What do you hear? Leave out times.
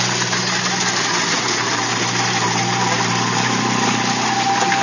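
John Deere tractor engine running steadily under load while pulling a rotavator through dry soil, fading gradually as the tractor moves away.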